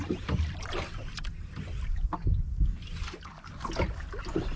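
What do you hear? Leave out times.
Water sloshing against the hull of a small outrigger boat at sea, with wind on the microphone and a few sharp knocks.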